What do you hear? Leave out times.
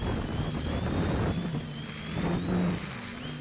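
Electric motors and propellers of a multirotor quadcopter in flight, a whine of several tones that keep rising and falling as the throttle is worked. Gusts of wind on the microphone come and go over it.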